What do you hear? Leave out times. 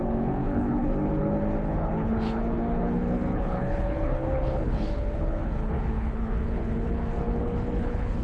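BMW engine driven hard on track, heard from inside the cabin: its pitch climbs repeatedly and drops back as the car accelerates and lifts, over a steady low road and tyre rumble.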